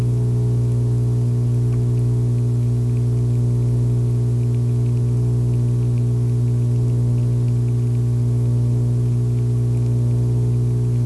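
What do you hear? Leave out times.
A steady low hum with many overtones, unchanging in pitch and loudness throughout.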